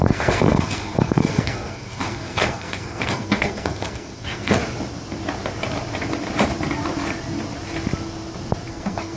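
Six-week-old kittens scampering and tussling on newspaper over a tiled floor: irregular crinkles, rustles and light patters of paws, busiest in the first half and thinning out later, with a single sharp tick about eight and a half seconds in.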